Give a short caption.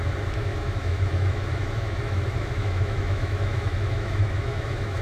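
Gas stove burner running under a pan of rice porridge heating through: a steady low rumble that holds unchanged throughout.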